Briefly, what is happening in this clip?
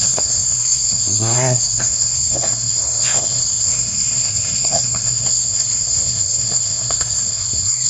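Steady high-pitched insect chorus droning in two pitches throughout.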